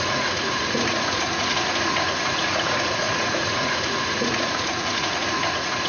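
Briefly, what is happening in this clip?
Hot milk tea (chai) poured through a steel mesh strainer into a steel saucepan.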